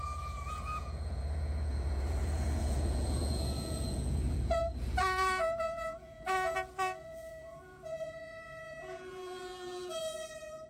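A CC 72000-class diesel locomotive sounds one horn blast and passes at close range with a heavy engine rumble. As the 140 C steam locomotive behind it comes alongside, a series of short, stepped whistle blasts follows, stopping about a second before the end.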